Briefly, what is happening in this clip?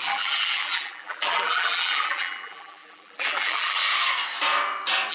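Metal griddle scraper pushed in long strokes across the hot flat steel cooktop of a Camp Chef FTG600 griddle, rasping.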